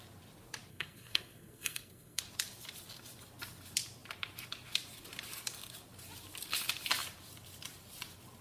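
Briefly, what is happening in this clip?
A sheet of paper being folded and creased by hand against a wooden tabletop: irregular crinkles, rustles and short sharp ticks as the folds are pressed flat.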